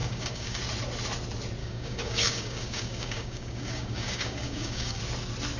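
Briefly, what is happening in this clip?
Hands handling the printhead and ribbon spindle mechanism of a Zebra R110Xi4 label printer while loading ribbon: a few scattered sharp clicks and knocks.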